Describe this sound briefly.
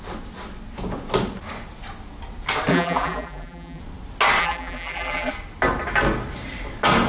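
Lengths of metal C-channel being handled and slid along solar panel frames.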